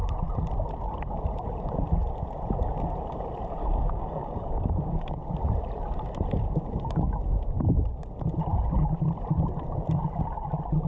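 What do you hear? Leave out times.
Muffled rushing and sloshing of water around a camera in a waterproof housing held just under the surface.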